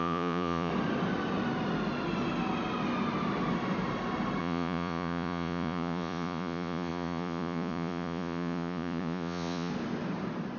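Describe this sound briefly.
Madrid Metro Line 3 train pulling into a station: wheel and motor noise with a whine that falls steadily in pitch as the train slows to a stop.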